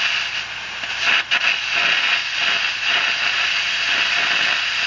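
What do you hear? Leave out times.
Air carbon arc gouging: a copper-coated carbon rod arcing against the steel of a worn scraper ejector rail while a compressed-air jet blows the molten metal away, making a loud, rough, steady hiss.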